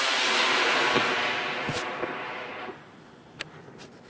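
Estes black-powder model rocket motor burning at liftoff: a loud, steady rushing hiss that fades away about three seconds in as the rocket climbs.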